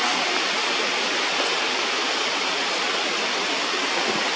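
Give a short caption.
A steady, even rushing noise with no pitch to it.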